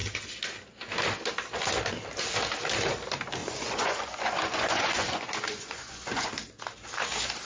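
Large sheets of brown pattern paper rustling and crinkling as they are lifted, shuffled and laid flat on a table, in an irregular run of crackly rustles.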